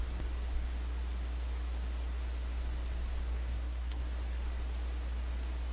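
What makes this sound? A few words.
computer mouse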